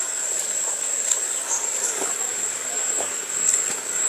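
Insects singing in a steady, high-pitched drone, with a few light clicks of metal spoons against dishes.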